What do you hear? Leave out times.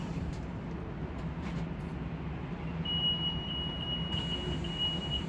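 Running noise inside a moving trolleybus: a steady low hum.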